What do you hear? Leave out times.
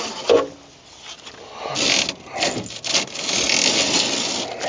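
Fishing rods and reels clacking against each other and the boat's rod locker as they are handled.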